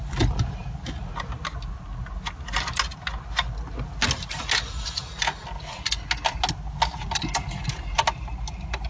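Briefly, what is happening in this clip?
Hand work on a car's centre console: scattered clicks, taps and rattles of plastic dashboard trim, connectors and metal fittings as the climate-control panel comes out and a BMW CCC navigation unit is worked loose with a screwdriver. A low steady hum runs underneath.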